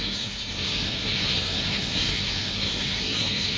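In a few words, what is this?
ambient noise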